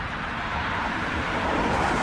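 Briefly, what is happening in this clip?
Grade-crossing warning bell ringing rapidly.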